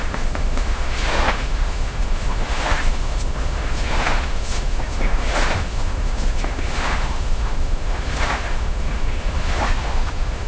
Soundscapes > Urban
AMBSea Bay beach on a hot evening, bridge squeaking, people and mallards, Karlskrona, Sweden
Recorded 19:33 10/07/25 At Studentviken. In the beginning the waves lap and a group of mallards walk in the sand in front of the microphone. They later swim in the water instead. Meanwhile a group of retirees talk at a nearby table. Further forward is a squeaky bridge where some people take a dip. Some blackbirds, jackdaws and pigeons also sound. Zoom H5 recorder, track length cut otherwise unedited.
Beach, Bridge, Calm, Evening, Field-Recording, Flapping, Karlskrona, Lapping, Mallards, People, Sand, Squeaking, Summer, Sweden, Talking, Water, Waves, Wings